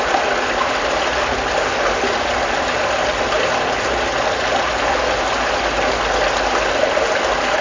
Ghost of the underground stream, Údolní, Praha, Czechia - Ghost of the underground stream
The presence of the underground stream flowing underground can be hear occasional through drain grills in the road. It's path can be followed by ear by listening out for such clues.
Praha, Česko, April 2022